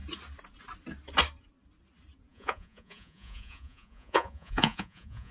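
Scattered light knocks and clicks of wooden pieces being handled, about half a dozen in all, the sharpest just under one and a half seconds in.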